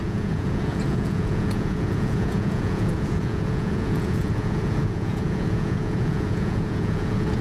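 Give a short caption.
Steady cabin noise of a Boeing 787-9 in flight, heard from a window seat: the even rush of airflow and jet engines, with a steady drone just under 500 Hz.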